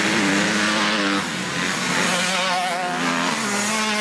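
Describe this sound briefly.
Motocross dirt bikes racing past, their engines revving up and dropping back over and over as the riders accelerate and shift.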